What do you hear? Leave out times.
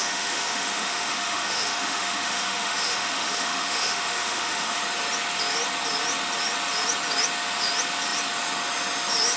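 Electric nail drill running at a steady speed with a constant whine, its burr grinding down a toenail thickened by fungal infection.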